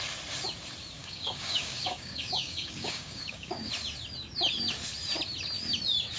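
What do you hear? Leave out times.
A grass broom sweeping a packed-dirt yard in repeated strokes.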